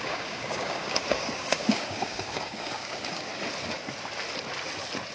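Water splashing and churning as a swimmer kicks and strokes through a shallow river: a steady rough wash with scattered sharper splashes.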